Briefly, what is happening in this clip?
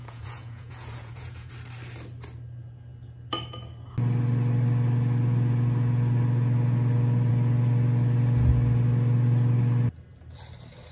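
Light clicks and rubbing of things being handled.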